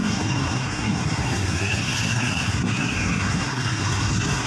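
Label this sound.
road traffic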